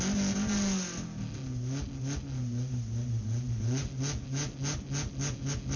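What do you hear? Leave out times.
Dirt-track stock car engine heard from inside the car, running hard under throttle with small shifts in pitch.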